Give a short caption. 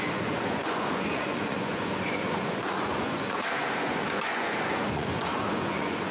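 Squash rally.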